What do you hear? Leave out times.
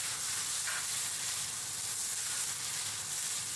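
Plastic-gloved hand kneading and squishing raw ground pork mixed with egg and chopped vegetables in a bowl, a steady, irregular wet squishing.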